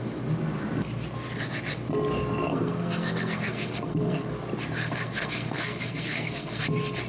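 Hands rubbing and crumbling moist glutinous rice flour between the fingers in a glass bowl, a faint soft rustle. Three times a hand knocks against the glass bowl, which rings briefly.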